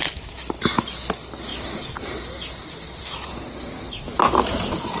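Thin plastic nursery pot crinkling and clicking in gloved hands as it is squeezed and a young fig's root ball is worked out of it, with a louder crackle near the end.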